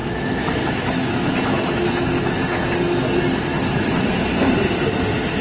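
Metal key scraping the coating off a paper scratch-off lottery ticket: a steady, rough scratching.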